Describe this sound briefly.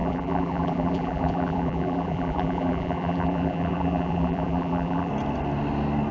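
Steady low mechanical hum, even throughout, with a few faint clicks over it.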